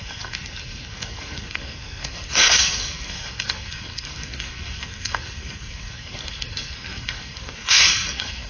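Wood bonfire crackling, with two loud sharp cracks about five seconds apart and a small pop between them.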